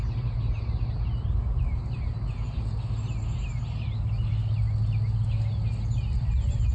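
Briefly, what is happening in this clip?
Outdoor ambience of small birds chirping in quick short falling notes.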